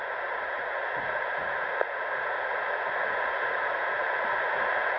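Steady hiss of railroad scanner radio static, the channel held open between spoken words of a transmission, slowly getting louder.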